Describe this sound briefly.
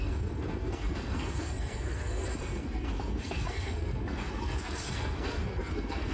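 Freight cars of a Union Pacific train, covered hoppers and boxcars, rolling steadily past close by, their steel wheels running over the rails with a continuous loud rumble and scattered clicks.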